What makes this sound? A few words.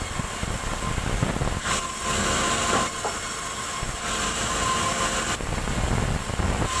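band saw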